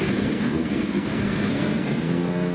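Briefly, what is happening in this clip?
Classic motorcycle and car engines revving as they pass, several at once, their pitch rising and falling with the throttle.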